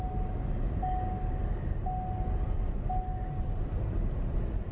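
Inside a moving car: the steady low rumble of the engine and tyres at slow speed, with the car's warning chime sounding four times about a second apart, then stopping.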